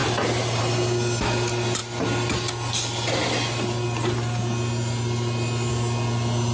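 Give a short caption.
Industrial machinery running with a steady low hum.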